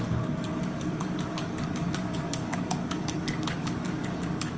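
Fork beating eggs in a small ceramic bowl, tapping against the bowl in a quick, even rhythm of about six clicks a second, over a steady low background hum.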